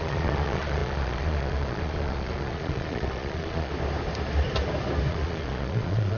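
Motor scooter engine running steadily under way, over an even haze of road and air noise; its low hum steps up in pitch near the end.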